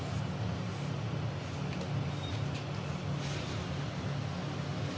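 A steady low mechanical drone, holding one pitch throughout.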